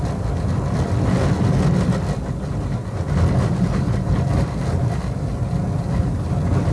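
Car driving on an unpaved dirt road, heard from inside the cabin: a steady low rumble of engine and tyres on the rough surface.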